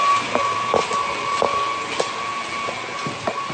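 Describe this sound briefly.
Footsteps and handling knocks from a handheld camera carried away from a running stand mixer, whose steady whine fades as the camera moves off.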